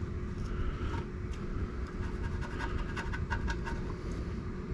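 Razor blade scraping old gasket material off the aluminium crankcase flange of a small engine. A faint scratching turns into a run of short, quick scrapes about halfway through.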